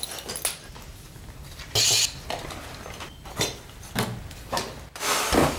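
A series of sharp knocks and clatters. A short hissing burst comes about one and a half seconds in, and a louder clatter near the end.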